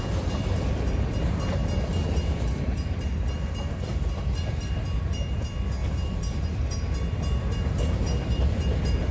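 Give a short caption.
A freight train's cars rolling past close by, steel coil cars, boxcars and tank cars on jointed track.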